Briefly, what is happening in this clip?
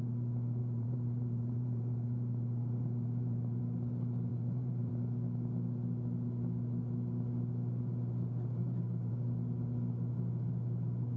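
Steady drone of a turboprop airliner's engines and propellers heard inside the cabin in flight: a strong low hum with a few fainter steady tones above it.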